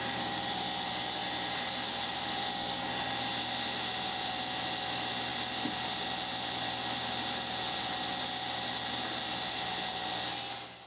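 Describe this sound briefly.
Table saw running steadily, ripping a strip of wood from a board fed along the fence.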